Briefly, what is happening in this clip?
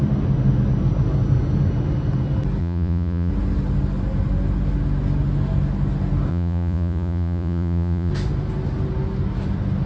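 Alicante Tram light-rail car on the move, heard from inside: a steady low rumble and hum.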